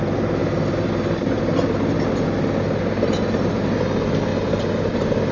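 Tractor engine and Biber 78 wood chipper running steadily with no wood being fed, an even, unchanging drone.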